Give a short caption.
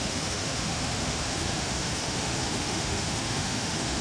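Steady rushing of Shiraito Falls, many thin cascades pouring down a wide curved cliff face, heard as an even roar that slowly grows a little louder.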